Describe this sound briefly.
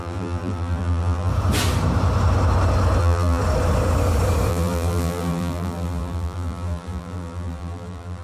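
Colas Rail Class 70 diesel locomotive (GE PowerHaul V16) passing.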